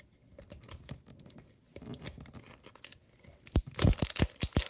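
A plastic toy Pokeball handled and pried at its seam: faint rubbing and scratching of the plastic, then a quick run of loud sharp cracks and clicks about three and a half seconds in.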